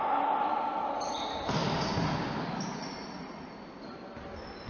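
Indoor volleyball rally echoing in a large sports hall: a sharp ball hit about one and a half seconds in, and short high squeaks of players' shoes on the court floor. A steady held tone sounds at the start and cuts off at the hit.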